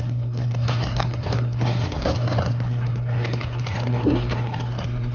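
Plastic snack bag crinkling continuously as it is handled and rummaged through by hand.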